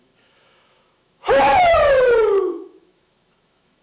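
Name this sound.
man's shout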